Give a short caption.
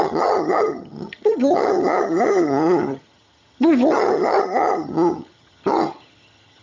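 Basset hound giving her warbling bark-howl, the 'Wookie chuckle'.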